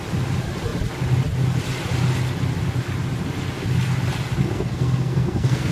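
Wind buffeting the microphone over a choppy sea, with a steady low rumble underneath that swells and fades unevenly.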